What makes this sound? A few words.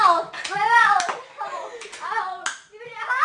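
airsoft gun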